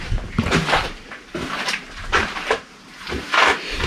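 Handling noise from a handheld camera being moved: scattered rustles and light knocks, the loudest about three and a half seconds in.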